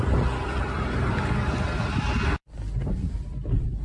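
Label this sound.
car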